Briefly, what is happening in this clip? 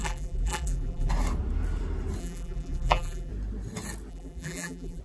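Paring knife cutting and peeling the skin off a thick aloe leaf on a wooden cutting board: a quiet, irregular run of sharp clicks and taps as the blade meets the leaf and the board.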